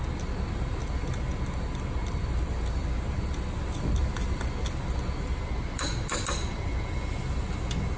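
Glass stirring rod clinking lightly against a glass beaker of solution during stirring, then three sharper glass taps about six seconds in.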